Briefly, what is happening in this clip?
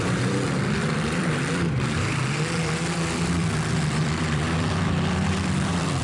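Several compact demolition-derby cars' engines running and revving, their pitch rising and falling again and again as the cars accelerate through the mud.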